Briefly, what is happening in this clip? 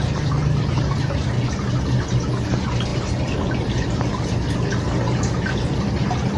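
Aquarium equipment running steadily: a constant low hum with faint trickling and dripping water.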